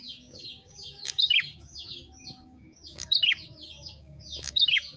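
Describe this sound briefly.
Prenjak songbird calling without pause.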